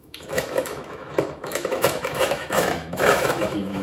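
Clear plastic blister packaging crinkling and clicking as small toy accessories are worked out of it: a quick run of irregular clicks and crackles that starts about half a second in.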